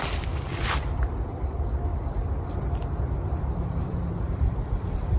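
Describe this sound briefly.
Crickets and other autumn insects trilling steadily.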